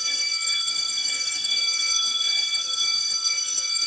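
Electric school bell ringing continuously: a loud, steady metallic ring that starts abruptly and holds for about four seconds.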